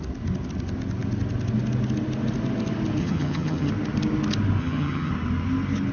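Paper pages of a hand-held flipbook riffling off the thumb, a fast run of small paper flicks that thins to a few separate flicks near the end, over a low steady rumble.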